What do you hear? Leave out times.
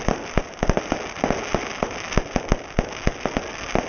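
Aerial fireworks going off in quick succession.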